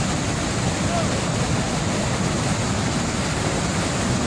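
Iguazú Falls: a large waterfall and the churning river below it, a loud, steady, even rush of falling water.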